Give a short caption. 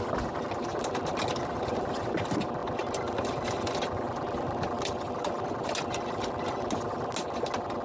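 Scattered sharp clicks and taps of a hand tool on a plastic cowl cover, as its screws and plastic clip are worked loose, over a steady background hum.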